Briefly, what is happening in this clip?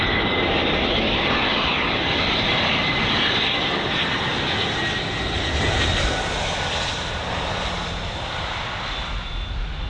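Bombardier Global 6000 business jet's twin Rolls-Royce BR710 turbofans through a touch-and-go: a steady turbine whine over jet noise on approach, quieter while the jet rolls on the runway.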